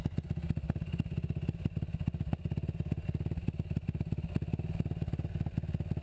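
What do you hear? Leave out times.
Dirt bike engine running at low speed on a rough, rutted trail, with the bike clattering and rattling over the bumps.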